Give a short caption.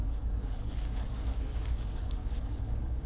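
A steady low rumble runs throughout, with faint rustles and light ticks of gloved hands handling and wiping a small metal hotend heater block with a paper towel.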